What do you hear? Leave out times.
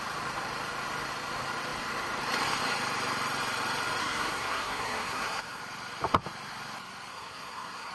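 Motorcycle running at road speed with wind rushing over the helmet-mounted microphone. After an abrupt cut it runs more quietly at low speed.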